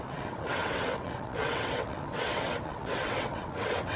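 Noodles being slurped: a faint run of short, airy slurps, about two a second.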